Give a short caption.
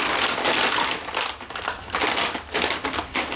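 Plastic snack wrappers and packets crinkling and rustling continuously as the snacks are shuffled by hand.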